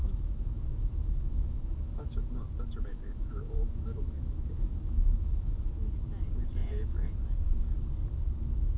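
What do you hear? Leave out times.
Car cabin road and engine noise while driving: a steady low rumble.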